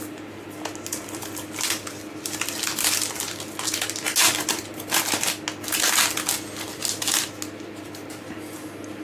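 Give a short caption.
Foil trading-card pack wrapper being torn open and crinkled by hand.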